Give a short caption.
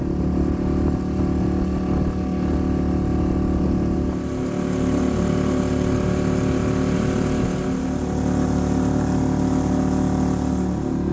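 Small outboard motor pushing an inflatable dinghy, running steadily at cruising speed, heard from aboard.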